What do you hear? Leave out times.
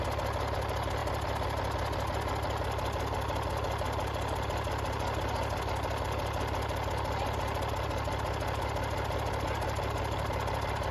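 A Caterpillar C13 ACERT inline-six diesel engine, out of a 980K wheel loader and run bare on the shop floor, idling steadily with an even low rumble.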